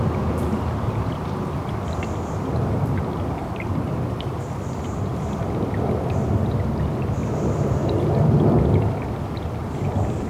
Foundry Ln, Newcastle upon Tyne, UK - Under the bridge, Byker Bank
Walking Festival of Sound
13 October 2019
Under the bridge
Stereo recording (L track DPA4060 omni microphone; R track Aquarian 2 hydrophone), Sound Devices MixPre6
Location
Riverside footpath by the Ouseburn as it passes below the road at Byker Bank
Byker Bank
Newcastle upon Tyne NE6 1LN
54.973393, -1.590369
North East England, England, United Kingdom, 13 October 2019